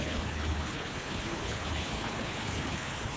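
Artificial rock waterfall: a steady rush of water spilling over the rocks and splashing into the pool below.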